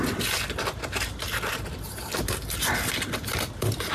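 Scissors snipping through stiff, gesso-coated paper netting: a string of irregular short snips and crackles of the stiffened paper.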